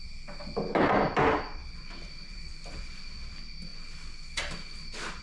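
Three quick, loud clunks about half a second in, then two fainter knocks near the end.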